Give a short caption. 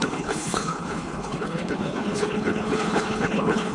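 A dog panting, faint, in a quick run of short breaths.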